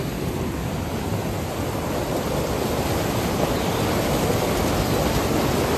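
Monsoon-swollen mountain stream in flood, muddy water rushing and churning over rocks in a steady roar, getting a little louder about halfway through.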